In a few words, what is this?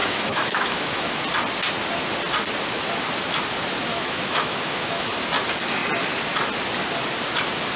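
screwdriver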